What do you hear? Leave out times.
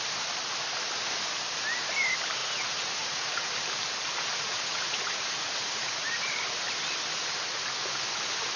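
Steady rush of falling water.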